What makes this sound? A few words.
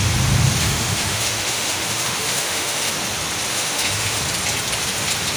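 rain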